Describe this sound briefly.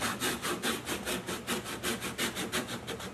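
Hand back saw ripping down a tenon cheek in a wooden leg.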